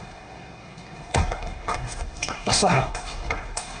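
Table tennis rally: a sharp crack of the celluloid-type ball off a racket about one and a half seconds in, then a quick run of lighter clicks as the ball strikes rackets and table.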